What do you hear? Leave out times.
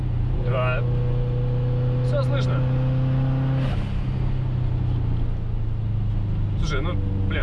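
Turbocharged 2-litre flat-four of a Subaru Forester SG5 accelerating hard, heard from inside the cabin.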